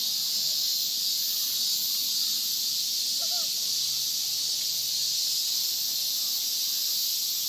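Cicadas buzzing in a dense chorus: a steady, high-pitched hiss that does not let up.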